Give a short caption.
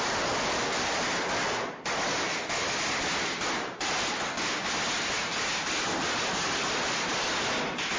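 A long string of Chinese firecrackers going off in a rapid, unbroken rattle of loud bangs.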